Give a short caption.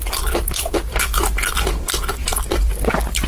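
Close-miked crunching and chewing of a deep-fried breaded chicken cutlet: the crisp crumb coating crackles irregularly with each bite.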